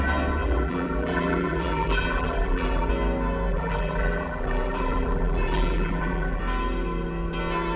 flintsbach, church bell
recorded june 6, 2008. - project: "hasenbrot - a private sound diary"
Flintsbach, Germany